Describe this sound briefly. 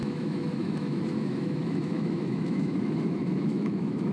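Jet airliner engine noise.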